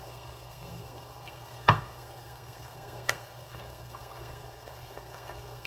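Fish fillets frying in shallow oil in a pan, nearly done: a faint steady sizzle with a few sharp pops of spitting oil, the loudest about one and a half seconds in and a smaller one a second and a half later.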